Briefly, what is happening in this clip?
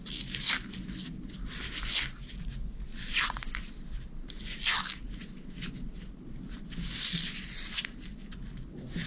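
Electrical tape being pulled off the roll and wound around a wire splice.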